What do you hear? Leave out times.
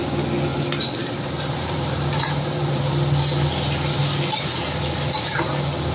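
Duck pieces sizzling in a wok as they are stir-fried with a metal spatula.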